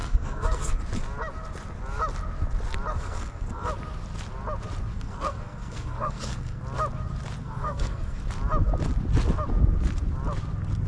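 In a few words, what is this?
goose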